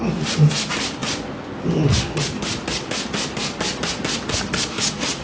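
Plastic trigger spray bottle squirting again and again in short hissing sprays, quickening to about four a second.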